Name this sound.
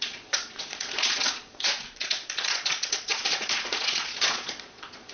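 paper bag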